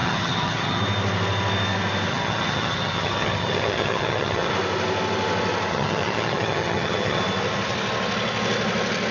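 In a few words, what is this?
freight train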